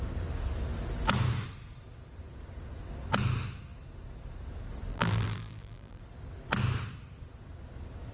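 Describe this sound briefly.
Steady low rumble with a few faint clicks while a Diamondback Sidekick .22 LR revolver is loaded.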